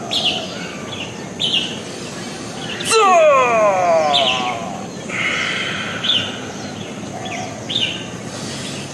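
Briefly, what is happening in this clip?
Birds calling over steady outdoor background noise, with a few short sharp sounds and two long falling whistle-like glides later on.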